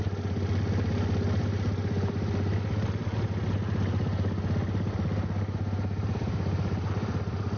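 Suzuki Let's 4 Palette scooter's small four-stroke single-cylinder engine idling steadily, with an even, rapid pulse.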